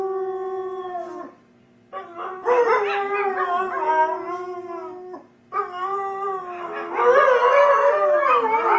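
Dalmatian howling in three long, drawn-out howls broken by two short pauses. Near the end a second dog's howl overlaps with it.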